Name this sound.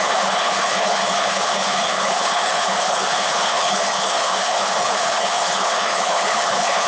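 band saw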